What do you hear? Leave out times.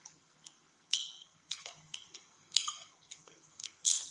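Mouth sounds of eating chicken curry and rice by hand: irregular wet smacks and clicks of chewing, lip smacking and finger licking. A faint steady low hum runs under them.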